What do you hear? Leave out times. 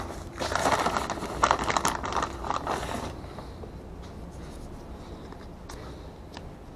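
Handling noise from hands working a small black plastic device with a furry microphone windscreen: a click.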